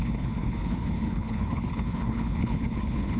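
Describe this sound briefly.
Helicopter in flight heard from outside the cabin: a loud, steady drone of rotor and turbine with a high steady whine over dense noise.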